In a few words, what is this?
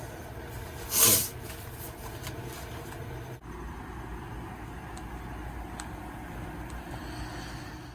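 hum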